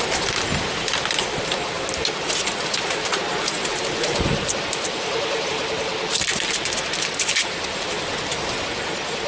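Hand tools and small wiring parts being handled: scattered light clicks and clinks, with a quick cluster and one sharper click about three-quarters of the way through.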